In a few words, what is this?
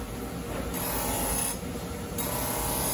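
buffing wheel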